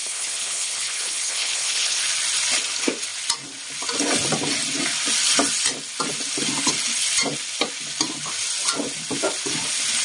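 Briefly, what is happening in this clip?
Pork, chicken, potato and carrot sizzling in oil in a wok.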